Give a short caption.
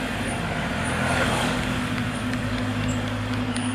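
Road traffic running past.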